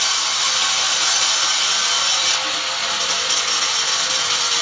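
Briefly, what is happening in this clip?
Sawmill band saw cutting lengthwise through a pine log: a steady, high-pitched sawing noise.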